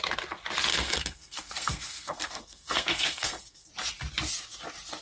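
Paper prop bills rustling and crackling as they are pulled from a binder's plastic zip pouch and flipped through by hand, in a string of short crinkles and snaps.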